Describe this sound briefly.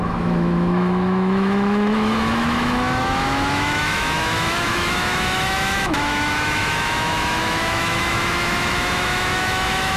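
Porsche 718 Cayman GT4's 4.0-litre flat-six through a JCR exhaust, heard from inside the cabin. It pulls hard with the revs climbing.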